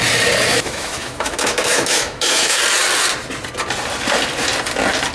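Crinkling and tearing of the plastic shrink-wrap film being peeled off an instant noodle cup, coming in several rustling stretches, the longest and loudest a little under a second long about two and a half seconds in.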